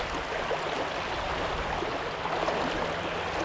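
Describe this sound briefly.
Shallow river water rushing and splashing around a person wading across it on foot.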